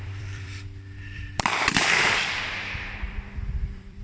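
Emtan MZ-15 rifle firing: two quick shots about one and a half seconds in, then another shot right at the end, each trailing off in a long echo.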